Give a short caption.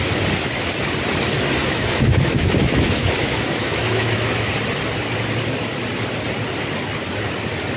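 Strong wind rushing through leafy trees, a steady hiss that slowly swells.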